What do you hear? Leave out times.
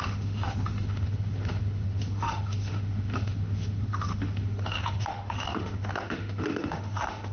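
Ice being crunched and chewed between the teeth: clusters of sharp cracks and crunches with short pauses between, over a steady low hum.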